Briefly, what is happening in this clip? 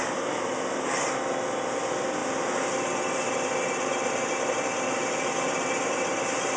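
Hwacheon Hi-Tech 200A CNC lathe running, its spindle turning a metal disc while a boring bar cuts the inside bore. It makes a steady machine whine with several held tones.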